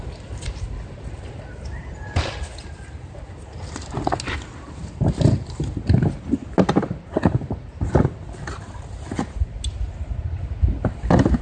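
Irregular clicks, taps and rustles of hands handling grafting tape and plastic, and rummaging among tape rolls and plastic bags in a plastic basin. The sharpest knock falls about halfway through.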